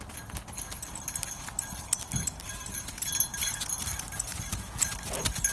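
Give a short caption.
Hooves of several young Jersey calves walking and trotting over snow-patched ground.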